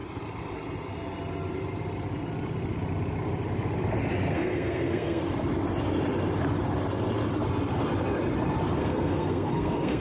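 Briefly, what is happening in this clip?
ÖBB diesel locomotive hauling a track-maintenance train past at close range.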